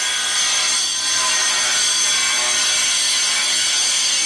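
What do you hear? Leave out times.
Abrasive cut-off saw (chop saw) running loud and steady with a high screech as it cuts metal.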